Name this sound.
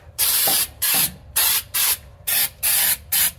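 aerosol spray can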